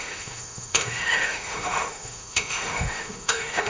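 A spatula stirring pointed gourds in a poppy-seed and mustard paste in a metal kadai, with a few sharp clinks against the pan over a light sizzle.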